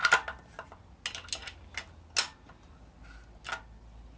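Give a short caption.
Socket ratchet clicking in short irregular runs as it is swung back and forth, unscrewing cylinder head bolts on a BMW M52TU/M54 head after they have been broken loose.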